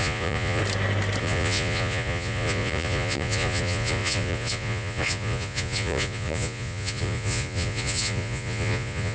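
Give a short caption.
Cats mewing in the nursing box.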